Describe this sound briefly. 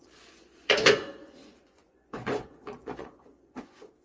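Chainsaws being hung onto the frame of a tractor-mounted forestry cable winch: a series of knocks and clunks of the saws against the steel frame.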